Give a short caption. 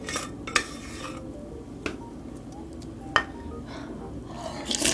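A plastic rice paddle knocks and scrapes against a rice-cooker pot and a ceramic bowl as rice is scooped out, in a series of sharp, separate clicks and knocks.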